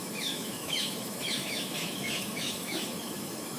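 A bird calling a run of short falling chirps, two or three a second, over the faint hiss of food frying in a lidded pan.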